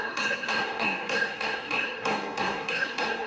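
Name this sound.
hammer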